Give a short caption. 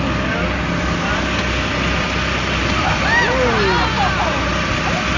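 Steady drone of the air blower motor that keeps an inflatable jousting arena inflated.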